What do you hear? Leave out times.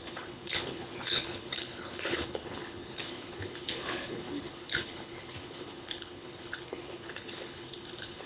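A person eating rice and lentil dal by hand: close-up chewing with irregular mouth clicks and smacks, and fingers working the rice on the plate.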